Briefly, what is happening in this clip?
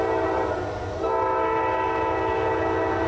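A Norfolk Southern GE Dash 9-40CW locomotive's air horn sounds a chord for the grade crossing in two long blasts.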